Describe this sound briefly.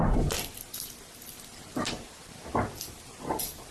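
A cat pouncing and scrambling after a wand toy on a wooden floor: a series of soft taps and thuds.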